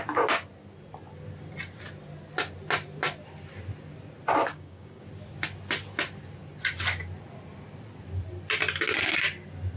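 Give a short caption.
Handling noise from unboxing an LED flood light panel: scattered clicks and taps as the panel, its backing plate and the box are picked up and set down.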